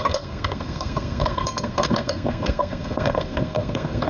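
Irregular small clicks and clinks of a metal bulb bracket being worked by hand into the bulb socket of a plastic car headlight housing.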